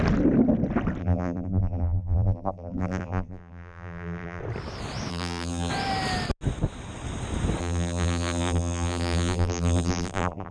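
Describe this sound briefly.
Whitewater rapid rushing and splashing over the camera's microphone as a kayak runs through it, with water washing over the camera at times.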